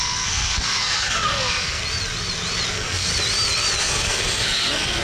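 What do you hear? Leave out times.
Electric RC cars' motors whining and changing pitch with the throttle, with a few falling whines as the cars race past, over a low steady rumble.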